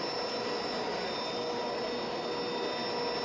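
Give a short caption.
Colliery winding engine machinery running: a steady, loud mechanical drone with a high whine of several steady tones over it.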